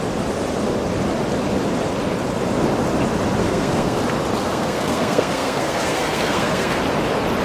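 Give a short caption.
Shallow surf washing over a sandy beach.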